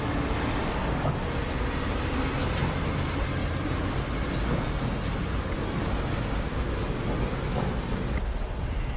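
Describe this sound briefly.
A moving road vehicle's engine running under steady road and traffic noise.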